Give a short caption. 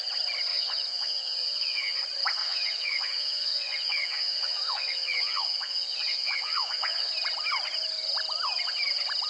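Night chorus of insects and frogs.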